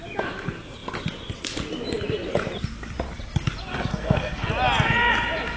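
Footballs being kicked on a grass field, irregular dull thuds, with players' distant voices calling out, growing louder toward the end.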